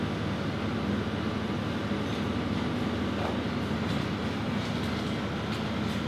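Steady mechanical hum and rush of kitchen machinery, with a few faint light clicks.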